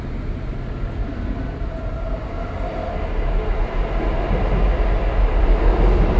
Qiyan Station, Taipei - Platform
Platform, Sony PCM D50 + Soundman OKM II
台北市 (Taipei City), 中華民國, 4 June 2013